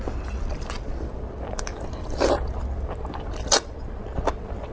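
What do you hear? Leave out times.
Close-miked eating sounds: chewing and biting, with slurps of hot and sour noodles and short sharp clicks scattered throughout, over a steady low hum.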